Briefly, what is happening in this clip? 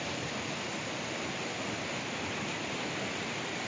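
Mountain stream cascading over rocks: a steady, unbroken rush of white water.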